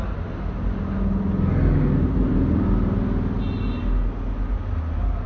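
Steady low background rumble, like engine or traffic noise, with a low hum that rises and gets louder about two seconds in.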